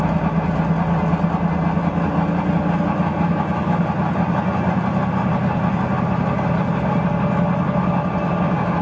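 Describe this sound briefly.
Volvo B9TL double-decker bus's 9.4-litre straight-six diesel running steadily under way, heard from inside the upper-deck saloon.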